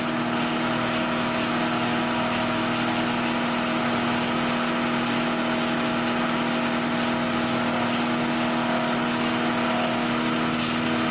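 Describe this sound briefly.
Microwave oven running: a steady electrical hum with a strong low tone and its overtones, unchanging throughout.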